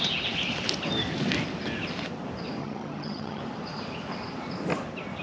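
Outdoor ambience with birds chirping, over a rustling background with a few sharp clicks and knocks.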